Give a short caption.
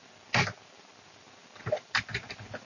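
Irregular keystrokes on a computer keyboard: about a dozen separate clicks with short quiet gaps between them.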